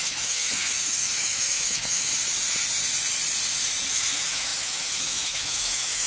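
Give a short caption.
Fiber laser cutting machine cutting sheet metal: the gas jet at the cutting head hisses in short, irregular bursts as it starts and stops each cut.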